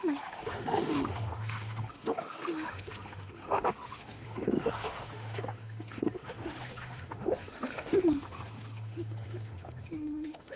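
Water splashing and sloshing in a small inflatable paddling pool as a child swims and kicks in it: irregular splashes with short gurgles between them, over a low steady hum.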